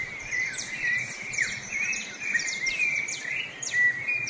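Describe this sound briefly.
Pre-dawn chorus of wild birds, which the uploader identifies as sabiás (thrushes) and saffron finches: many overlapping chirps and short whistled glides.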